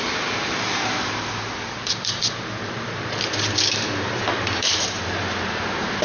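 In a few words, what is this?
sander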